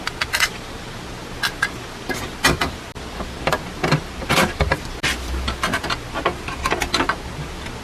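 Small metallic clicks and taps of brass bolts and nuts being fitted to the sheet-metal plates and strut of a 1930 Meccano seaplane wing, scattered and irregular, the loudest click about four seconds in, with a run of faint ticks a little later.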